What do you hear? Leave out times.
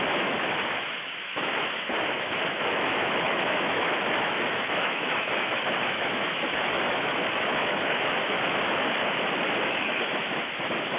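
Dense, continuous hissing of many hand-thrown ground rockets (coets) spraying sparks at once.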